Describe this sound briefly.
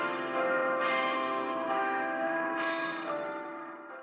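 Church bells ringing a fast sequence of struck notes in two long runs.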